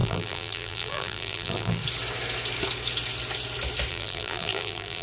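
Bacon sizzling and crackling as it pan-sears in the pot of a Ninja Foodi Possible Cooker Pro, with a couple of louder spattering pops near the end. Two soft knocks early on.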